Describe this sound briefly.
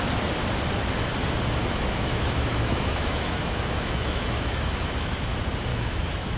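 Night insects in tropical rainforest: one high-pitched insect call pulsing steadily over an even hiss of other insects.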